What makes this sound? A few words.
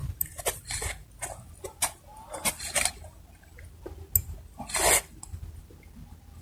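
rustling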